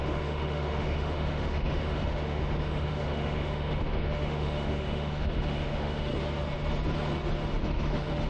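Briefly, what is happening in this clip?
Ultra Heavy-lift Amphibious Connector prototype, a tracked amphibious vehicle, crawling past close by. Its engine runs with a steady deep hum while its large track pads clatter and rattle over the ground.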